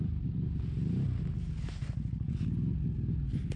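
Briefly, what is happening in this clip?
An ATV's engine running as the quad comes along the dirt forest trail toward the camera, growing steadily louder.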